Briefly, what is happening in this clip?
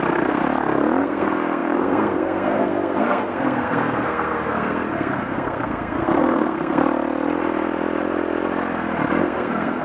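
Dirt bike engine running on a trail ride, its pitch rising and falling over and over as the throttle opens and closes.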